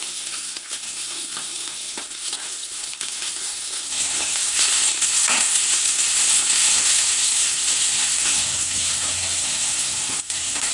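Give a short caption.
Chopped onion, garlic and green chillies sizzling in hot mustard oil in a shallow pan, stirred with a metal spatula with a few light scrapes.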